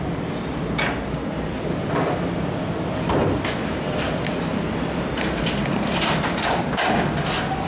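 A barred metal security door being unlocked and opened: several separate clicks and metallic knocks, the loudest near the end.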